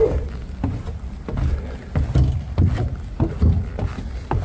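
Footsteps of a hiker walking down wooden steps and onto a dirt trail, about two steps a second. The end of a dog's bark falls right at the start.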